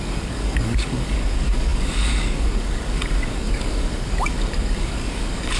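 Channel catfish splashing in shallow pond water as it is let go, a short burst of splashing near the end, over a steady low rumble.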